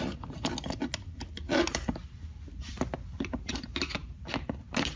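Screwdriver tip scraping and clicking against a steel split retaining ring as it is worked around a ratchet head to pry the ring off: irregular small metal clicks and scrapes, with a sharper click near the end.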